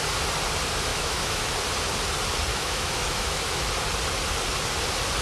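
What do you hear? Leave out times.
Water pouring over a low dam spillway and crashing onto rocks below: a steady, even rush of white water.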